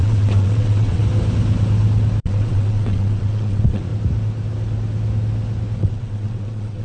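An engine running steadily with a low drone. The sound cuts out for an instant about two seconds in.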